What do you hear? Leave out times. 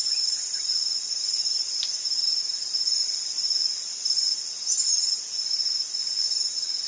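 Dense chorus of rainforest insects, a steady high-pitched buzzing and trilling that carries on without a break, with a few faint high whistled calls over it.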